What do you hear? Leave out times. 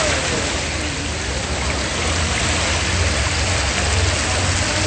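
Seawater washing over a shallow rocky shore: a steady rush of surf that swells and eases slightly, with a low rumble underneath.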